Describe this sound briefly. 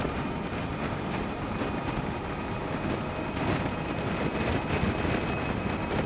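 GMC Brigadier water truck's engine running under way, heard first from inside the cab.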